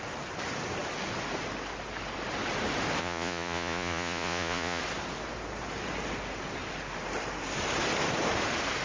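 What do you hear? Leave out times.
Small sea waves breaking and washing up a sandy shore among rocks.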